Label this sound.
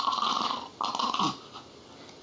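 dog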